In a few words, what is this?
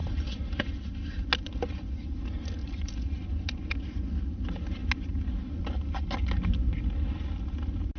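hatchet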